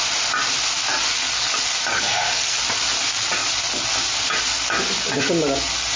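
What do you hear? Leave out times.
Cut wild okra frying in a little oil in a frying pan, with a steady sizzle.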